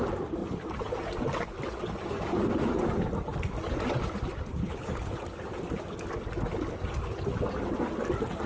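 Small sea waves lapping and sloshing at the shoreline, a steady wash of water that swells louder at the start and again about two and a half seconds in.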